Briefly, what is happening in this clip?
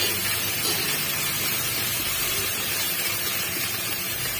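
Crushed ginger sizzling in hot mustard oil in an iron kadai, with a slotted steel spatula scraping and clicking against the pan as it is stirred.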